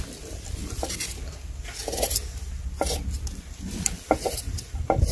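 A small knife peeling a raw potato by hand: faint, short scraping strokes of the blade through the skin at irregular intervals.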